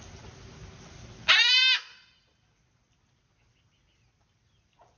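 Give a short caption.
Chickens clucking in a series of short calls.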